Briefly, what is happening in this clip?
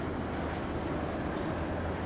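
CSX freight train rolling past steadily, its wheels rumbling on the rails, with a low steady hum underneath.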